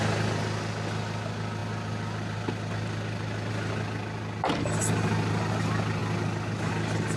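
Toyota Prado engine idling steadily, heard from inside the cabin, with a single sharp knock a little past halfway.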